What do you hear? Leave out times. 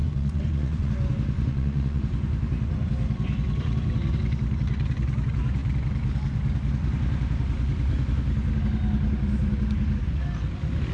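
ATV engine running steadily while riding, with a dense low engine note whose pitch shifts slightly with the throttle.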